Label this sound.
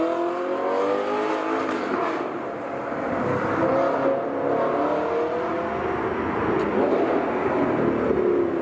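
sports car exhaust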